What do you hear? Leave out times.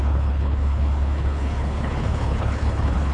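Cat 730 articulated dump truck's diesel engine idling steadily, a constant low drone heard close up from the machine.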